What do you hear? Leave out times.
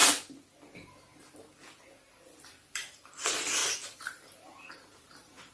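Close-miked mouth sounds of eating soup by hand: four short, sharp slurps.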